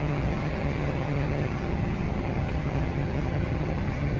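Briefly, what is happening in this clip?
Steady low mechanical drone with a constant hum, echoing in an underground bus hall, with no clear events in it.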